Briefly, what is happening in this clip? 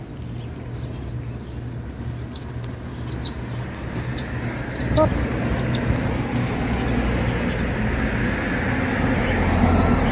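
Backyard hens clucking softly now and then while they forage, with scattered scratches and pecks in dry litter, over a steady low hum.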